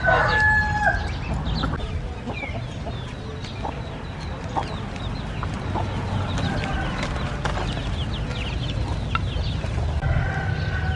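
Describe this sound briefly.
Roosters crowing.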